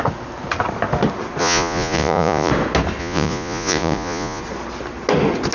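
Plastic interior trim panel of a 2012 Subaru Forester's cargo area being pressed into place, its clips snapping in and the panel knocking in a string of sharp clicks and taps, the loudest about two and a half to three seconds in and again past five seconds.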